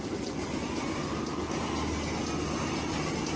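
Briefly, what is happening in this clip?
Milking parlour machinery running.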